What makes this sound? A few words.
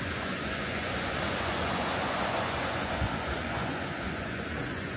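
creek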